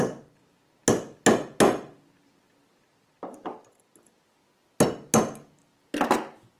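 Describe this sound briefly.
Small ball-peen hammer tapping in the pins that fix nameplates to a painted milling-machine casting: sharp metal-on-metal taps in quick runs of two to several strokes.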